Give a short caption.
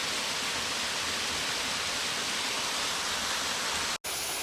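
Steady rush of water from a woodland burn cascading over rocks and small waterfalls.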